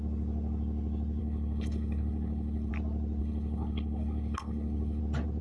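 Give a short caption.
A ship's engine running steadily, with a few sharp clicks and knocks.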